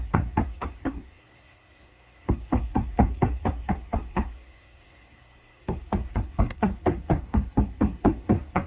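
Chef's knife chopping ginger on a cutting board. There are three runs of quick, even knocks, about six a second, with short pauses between them.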